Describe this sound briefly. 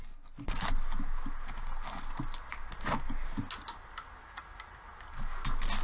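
Clay slime kneaded and stretched by hand as the clay is mixed into a clear base.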